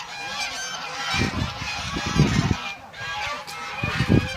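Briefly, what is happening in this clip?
Domestic geese honking and chattering, many overlapping calls.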